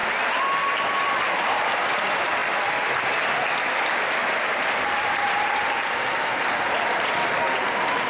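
Large crowd giving a standing ovation: steady, sustained applause from many hands clapping at once.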